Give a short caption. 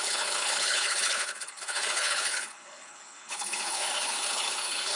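Wood lathe spinning a small wooden blank while a hand-held turning tool cuts it round: a loud scraping rush of cutting over the motor's steady hum, broken by short pauses where the tool lifts off.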